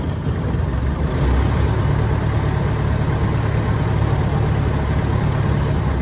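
A motor engine running steadily with a low hum, getting louder about a second in.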